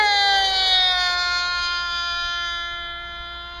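Two-stroke glow engines of F3D pylon-racing model planes running flat out, a high multi-toned whine. The pitch drops over the first second or so as a plane passes, then holds steady and slowly fades.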